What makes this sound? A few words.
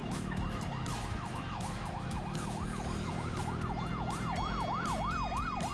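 siren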